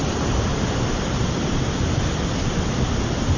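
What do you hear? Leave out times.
Steady rush of water pouring over the rocks of a river cascade and small waterfall, with a low rumble of wind on the microphone.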